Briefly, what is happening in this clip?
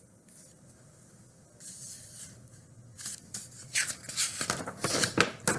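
Paper pages of a picture book crackling and rustling as the book is handled and a page is turned.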